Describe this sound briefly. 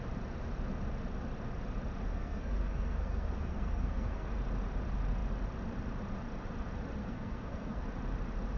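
Car engine idling, a steady low rumble, with a faint steady high-pitched whine above it.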